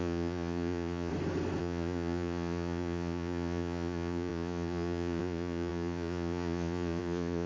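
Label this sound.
motorcycle engine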